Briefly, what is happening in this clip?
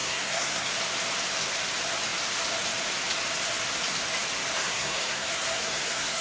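Steady rain falling through foliage, a continuous even hiss with faint scattered drip ticks.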